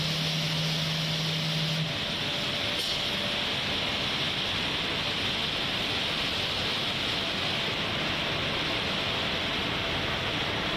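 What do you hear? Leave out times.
Snack extrusion production line running: a loud, steady mechanical whir with a strong high hiss and faint humming tones.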